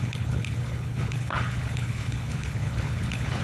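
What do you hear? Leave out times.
Soft, irregular hoofbeats of an Arabian horse trotting on the dirt footing of an indoor arena, over a steady low hum.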